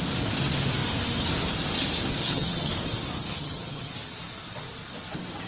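Mercedes-Benz OM 924 LA four-cylinder inline diesel engine of an OF-1722M city bus running, with clicking and rattling from the bus body. It gets quieter about four seconds in.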